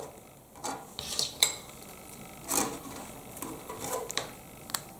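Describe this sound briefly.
Plastic Lego bricks being handled and pressed together: irregular sharp clicks and snaps, with a few short bursts of rustling as pieces are moved.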